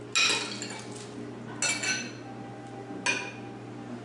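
Metal spoon clinking against a small ceramic bowl three times, each with a short ring, as raisins are scraped out of it.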